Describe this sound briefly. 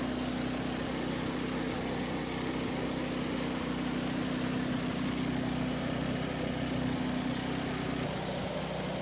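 Homemade band saw mill running under power: its 9.5-horsepower snowblower engine runs steadily at throttle while the band blade saws through a poplar log, with a loud mechanical din and a bright high hiss.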